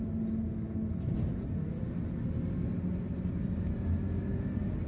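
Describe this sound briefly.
Scania K230UB bus's nine-litre five-cylinder diesel engine and ZF gearbox running at speed, heard from inside the cabin along with road and tyre noise, the engine and gearbox note drifting slowly up and down.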